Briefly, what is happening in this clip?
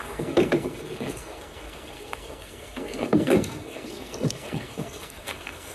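A fishing rod being handled and fitted into a plastic canoe rod holder: a few short knocks and clicks.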